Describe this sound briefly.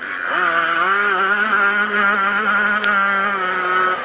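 Yamaha YZ125 two-stroke motocross engine revving hard, its pitch climbing and wavering as the throttle is worked and gears are run through, in four loud surges with the engine easing off between them.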